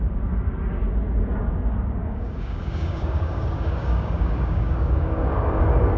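Jet engines of a twin-engine airliner climbing out after takeoff: a steady low rumble that grows louder through the second half as the aircraft comes closer. About two and a half seconds in, the recording changes abruptly where one departure clip gives way to the next.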